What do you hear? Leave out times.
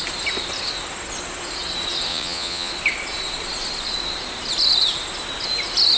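Outdoor bush ambience: many short, high chirps from small animals over a steady background hiss.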